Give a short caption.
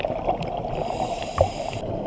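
Muffled underwater sound heard through a GoPro's waterproof housing: a steady dull rush with low thuds, and scuba regulator exhaust bubbles gurgling past in several short bursts.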